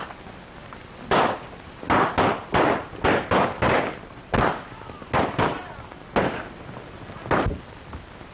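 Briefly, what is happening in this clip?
Gunshots in an irregular volley.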